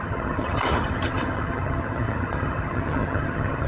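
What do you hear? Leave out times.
A slowpitch softball bat.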